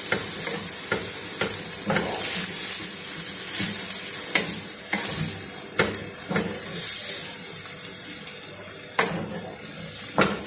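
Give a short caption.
Shredded chicken and spices sizzling in a black frying pan while a wooden spatula stirs and scrapes the pan again and again. A steady frying hiss runs under the irregular scrapes and knocks of the spatula.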